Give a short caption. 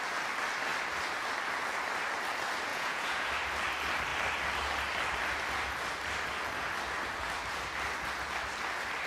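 Concert-hall audience applauding, a steady, unbroken clapping.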